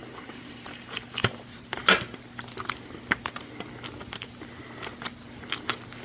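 Close-up chewing and mouth clicks from someone eating, with a plastic fork scooping in a foam bowl of macaroni and cheese. A sharp click about one and a half seconds in is the loudest sound.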